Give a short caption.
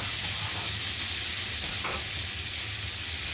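Coated chicken pieces shallow-frying in hot oil in a frying pan: a steady sizzle with scattered sharp pops.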